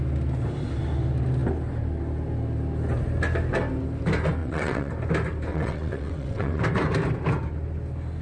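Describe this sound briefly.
Kato crawler excavator's diesel engine running steadily under work.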